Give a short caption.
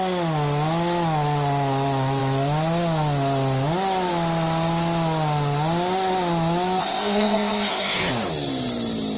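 Two-stroke petrol chainsaw cutting through a coconut palm trunk.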